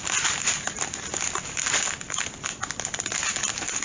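Small clear plastic bags of round diamond-painting drills crinkling and crackling as they are handled, with a dense run of irregular little crackles.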